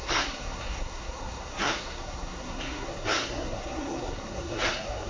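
Forceful nasal exhalations of Kapalbhati breathing, each a short sharp puff of air through the nose: four of them, evenly spaced about one and a half seconds apart.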